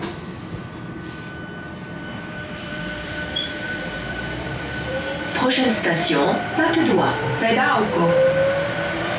Saint - Cyprien, Toulouse, France - Metro saint Cyprien
Metro station... with this automatic female voice talking in french and Occitan.